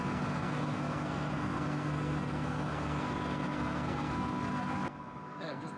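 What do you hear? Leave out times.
Diesel locomotive engine idling steadily, with a constant high whine over its low running note.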